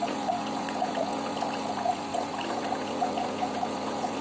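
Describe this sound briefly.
Nescafé Dolce Gusto capsule machine dispensing cold water: its pump hums steadily while a thin stream splashes into a glass.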